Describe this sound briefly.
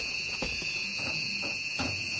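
Steady high-pitched chorus of night insects such as crickets, holding two even pitches, with a few faint soft clicks.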